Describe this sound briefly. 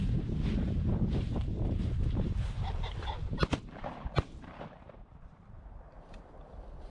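Footsteps and rustling through dry grass with wind on the microphone.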